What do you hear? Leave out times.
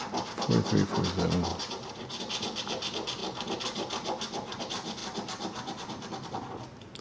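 A copper coin scraping the latex coating off a scratch-off lottery ticket in rapid back-and-forth strokes.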